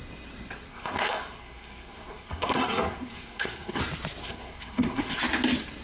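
Refrigerator door being opened and a husky puppy clambering into the fridge's bottom compartment: a series of short knocks and thumps, roughly one every second.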